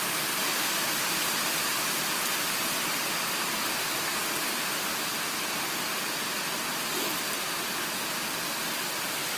Wait/Listen #71 (13.05.2014/14:01/Viandener Straße/Sinspelt/Germany)